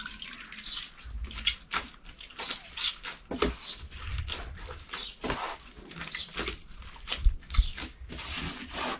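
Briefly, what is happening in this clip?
Hands kneading wet bread dough in a steel basin: irregular squishing and slapping, with water sounds as the hand is dipped in a bowl of water, and a few sharp knocks.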